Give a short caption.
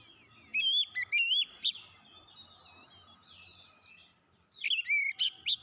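Oriental magpie-robin (kacer) singing.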